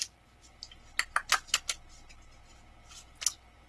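Tarot cards handled on a tabletop: faint light clicks and taps of card on card and card on table, with a quick run of them about a second in and two more near the end.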